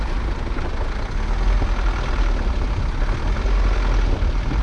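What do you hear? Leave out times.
SsangYong Actyon Sports 4x4 ute driving over loose river gravel, its engine and rolling noise running steadily.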